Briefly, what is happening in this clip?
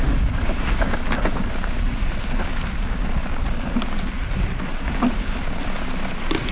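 Mountain bike tyres rolling fast over a dry dirt trail, with wind rushing on the action camera's microphone.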